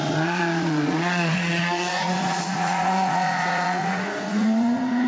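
Rally car's engine held at steady high revs, then launching hard from the start line and accelerating away, its pitch climbing in steps and loudest near the end.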